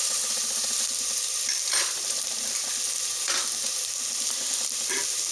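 Minced garlic sizzling steadily in hot oil in the pot of a Mondial Pratic Cook electric pressure cooker, with a spoon scraping across the pot a few times as it is stirred.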